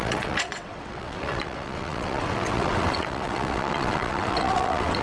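A few small metal clicks and taps as a bolt and clamp are fitted onto a bicycle frame, over a steady rushing background noise.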